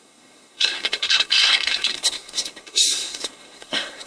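A quick run of light clicks and clatter from small hard objects knocking together, then a short rustle about three seconds in.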